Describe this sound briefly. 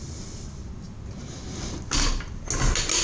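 Metal parts of a Makita 5007MG circular saw clicking and clacking as its bevel adjustment is handled.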